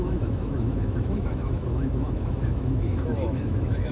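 Steady low rumble of road and engine noise inside a moving vehicle, with a faint voice in the background.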